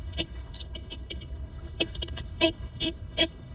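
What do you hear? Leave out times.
Tianxun TX-850 metal detector beeping.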